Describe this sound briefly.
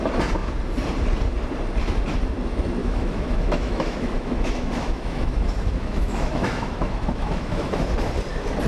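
Passenger train running through a station, heard from an open carriage window: a steady rumble with irregular clicks and clatter from the wheels over the track.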